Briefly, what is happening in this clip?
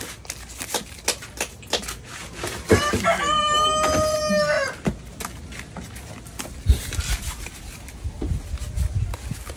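Dry corn husks crackling and tearing as they are stripped from ears of corn.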